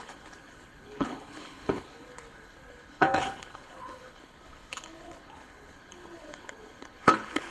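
Scattered scrapes and knocks of yard work on paving slabs: a shovel blade and rubber boots moving through fallen leaves, a handful of separate hits with a sharp click near the end.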